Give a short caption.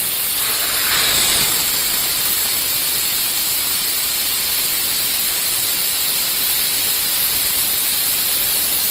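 Steady, loud hiss of steam jetting from the spray gun of an electric steam wash machine.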